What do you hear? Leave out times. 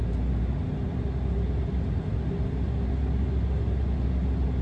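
Cabin noise inside an Embraer E190 airliner on approach: a steady low rumble of airflow and its two GE CF34-10E turbofans, with a few faint steady engine tones above it.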